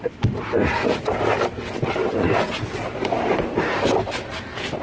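Cardboard baffle and loose cellulose insulation rustling and scraping as a hand pushes the baffle down into the attic eave, with a few light knocks and clicks, the sharpest about half a second in.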